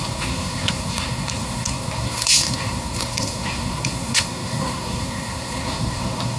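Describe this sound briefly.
Kitchen knife cutting a firm fruit on a wooden cutting board.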